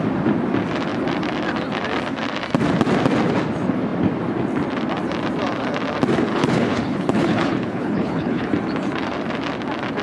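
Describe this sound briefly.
Fireworks display.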